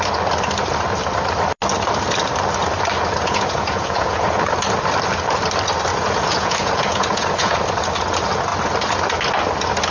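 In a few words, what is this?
fire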